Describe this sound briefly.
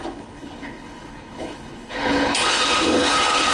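Wire-feed welder's drive motor running steadily, feeding flux-core wire through the gun, with a regular pulsing under a steady whir.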